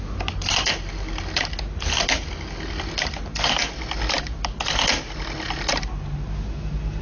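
Rotary telephone being dialled: a run of sharp clicks in short clusters over about six seconds, as the dial is turned and released for each digit of the number.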